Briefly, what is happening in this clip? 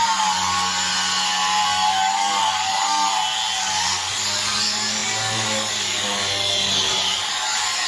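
Corded angle grinder with a steel wire cup brush scouring rust off a cast-iron cauldron lid. A steady motor whine wavers in pitch as the brush is pressed and moved across the iron, over a harsh scraping hiss.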